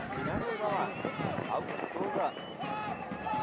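Voices talking and calling out, several overlapping at once.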